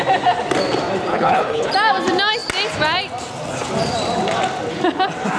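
Trainers squeaking on a sports hall floor as players cut and change direction, with a burst of quick squeaks around one and a half to two and a half seconds in and a sharp knock in the middle of them. Players' voices call out in the echoing hall.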